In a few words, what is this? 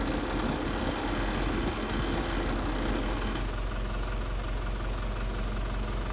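truck engine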